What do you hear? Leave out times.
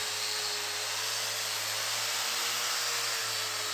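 Electric angle grinder running a 100-grit dry resin diamond polishing pad against a marble floor.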